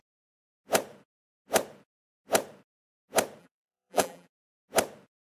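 Seven short, sharp pops at an even pace of a little over one a second, one for each bottle appearing on the table, with dead silence between them.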